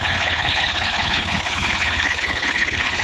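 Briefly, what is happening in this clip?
Sonalika DI-50 RX tractor's diesel engine running as the tractor churns through deep mud.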